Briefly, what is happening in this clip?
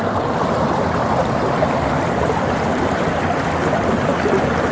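Stream water running steadily in an even rushing murmur.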